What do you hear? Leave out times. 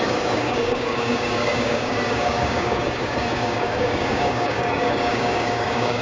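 Freight locomotive horn giving a horn salute.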